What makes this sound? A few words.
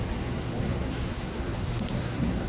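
computer mouse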